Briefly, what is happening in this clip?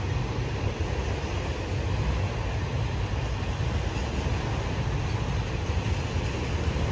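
A train rolling past on the track.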